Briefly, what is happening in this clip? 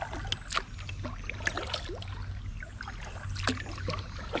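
Kayak being paddled on a slow river: irregular small splashes, drips and trickling water from the strokes, with light clicks and knocks.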